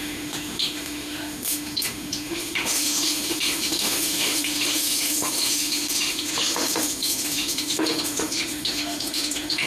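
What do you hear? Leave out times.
Mustard and cumin seeds crackling and popping in hot oil in a kadai, a sign the oil is hot enough for tempering.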